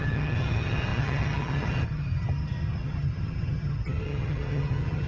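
Boeing 747 jet engine relighting and spooling up after an ash-induced flameout: a rising whine over a steady deep rumble.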